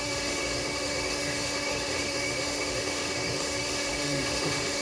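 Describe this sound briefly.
Steady machine hum with a few held tones over a constant hiss, unchanging throughout.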